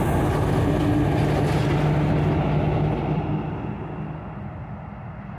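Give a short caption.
A heavy truck pulling a bulk tanker trailer passing close by on a highway.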